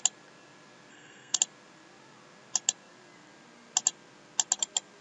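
Computer mouse button clicks, each a quick press-and-release pair, coming about every second and a quarter, then four fast clicks near the end, as points are placed along a line in mapping software.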